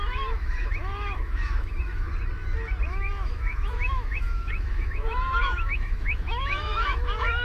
Stone Cottages, Woodbridge, UK - Belpers Lagoon soundscape ... late evening ...
Belpers Lagoon soundscape ... late evening ... RSPB Havergate Island ... fixed parabolic to minidisk ... calls from ... herring gull ... black-headed gull ... sandwich tern ... avocet ... redshank ... oystercatcher ... dunlin ... snipe ... ringed plover ... mallard ... shelduck ... canada goose ... background noise from shipping and planes ...
21 April 2005, ~20:00